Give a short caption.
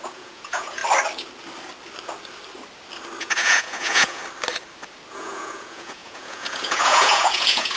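Footsteps wading through shallow water, a splash and slosh with each uneven step.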